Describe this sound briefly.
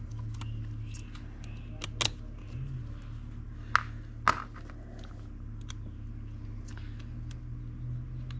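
Small metallic clicks and taps of a screwdriver, nut and cable lug being fitted to a generator battery's negative terminal, scattered and irregular with a few sharper clicks.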